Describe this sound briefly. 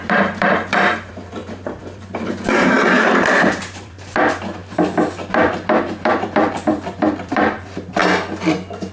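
Steel bar clamps being handled on a wooden frame and bench: repeated metallic clinks, clicks and clattering knocks as the clamps are set, tightened and lifted away.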